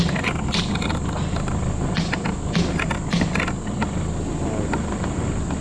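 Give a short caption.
Mallet with a yellow plastic-and-rubber head driving a pipe bank pole into the mud.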